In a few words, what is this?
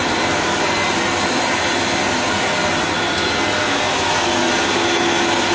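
vacuum cleaner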